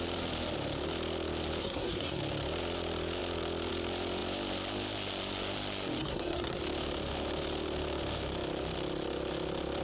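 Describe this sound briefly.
Honda CRF450X single-cylinder four-stroke dirt bike engine under way, its pitch rising and falling as the throttle is worked.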